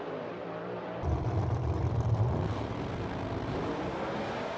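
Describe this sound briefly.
Drag racing cars' engines revving loud through burnouts and launches down the strip, rising and falling in pitch. The sound changes abruptly several times as short clips cut one to the next.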